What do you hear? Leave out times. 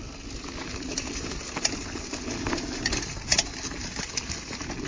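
Hardtail mountain bike ridden along a forest dirt trail: steady rumble of tyres on dirt and wind on the microphone, with a few sharp clacks from the bike as it goes over bumps.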